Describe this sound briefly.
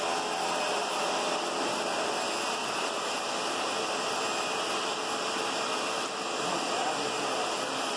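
Vacuum cleaner switched on suddenly and running steadily through its hose, the nozzle held against a head of freshly cut hair to suck it up.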